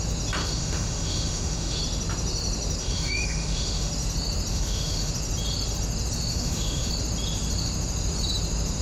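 Outdoor daytime ambience: insects chirping in a steady repeating pattern over a high continuous insect buzz and a low background rumble, with a single short bird call about three seconds in.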